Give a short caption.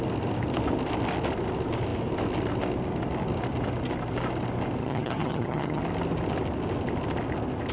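Car engine and tyre noise heard from inside the cabin while driving.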